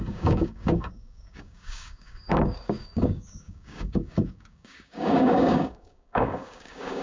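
Rough-cut wooden boards being laid onto a wooden platform frame: a run of wooden knocks, with boards scraping as they are slid into place about five seconds in and again near the end.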